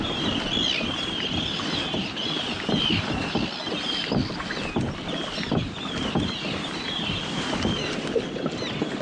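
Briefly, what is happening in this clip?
Water lapping and gurgling along the hull of a Hobie Tandem Island sailing kayak moving over calm sea.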